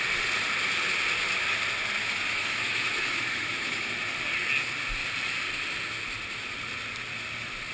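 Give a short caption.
A steady rushing hiss echoing in a stairwell slowly fades as people climb the stairs, with a few soft thumps of footfalls.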